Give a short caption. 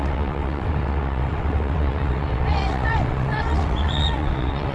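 Distant shouts and calls from players and spectators across an open sports field, over a steady low rumble of background noise.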